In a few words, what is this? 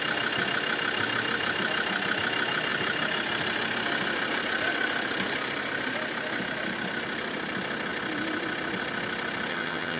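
diesel engine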